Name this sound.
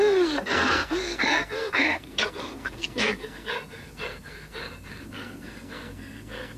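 panting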